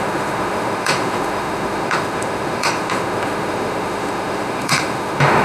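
A metal spoon stirring a wet, grainy mixture of coarse wheat flour and water in a ceramic bowl, clinking sharply against the bowl about five times at uneven intervals.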